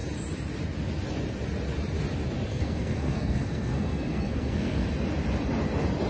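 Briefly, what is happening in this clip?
CSX freight train's cars rolling past close by: a steady rumble of steel wheels on the rails.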